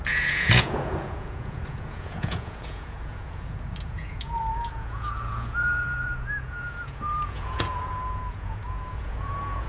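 Someone whistling a short tune for about six seconds, in clear held notes that step up and down. Light clicks and taps of parts being handled sound through it, and a short loud burst of hissing noise comes about half a second in.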